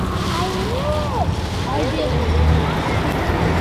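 City street traffic: a steady low rumble of vehicles that swells as one passes about halfway through, with the tail of a distant siren fading out about half a second in and a few faint voices.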